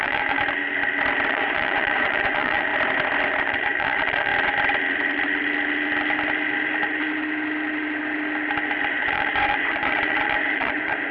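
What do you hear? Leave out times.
Motorcycle engine running steadily at cruising speed, heard from the bike itself, with wind and road noise over the camera.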